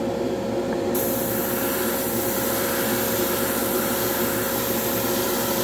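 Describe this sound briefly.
Hobby spray booth's exhaust fan running with a steady hum, under the hiss of an airbrush spraying black paint.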